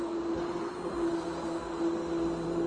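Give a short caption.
Immersion blender running steadily in a plastic beaker, blending soaked almonds and milk: a constant motor hum over a churning whirr.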